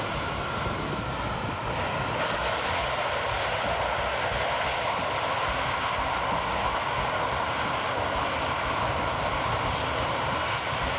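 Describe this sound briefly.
Four turbofan engines of a C-17 Globemaster III landing and rolling out on the runway.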